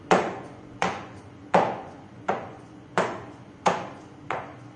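Round aluminium cake tin full of batter knocked down on a countertop, about seven sharp knocks at a steady rhythm, each ringing briefly: tapping the tin to settle the batter before baking.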